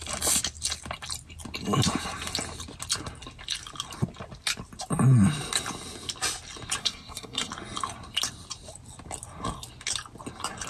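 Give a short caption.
Close-up chewing and biting of fried chicken eaten by hand: many small crisp clicks and crunches with wet mouth sounds, and two brief low hums.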